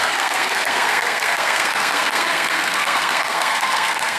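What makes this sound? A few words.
crowd applause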